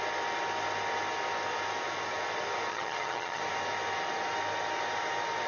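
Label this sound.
white noise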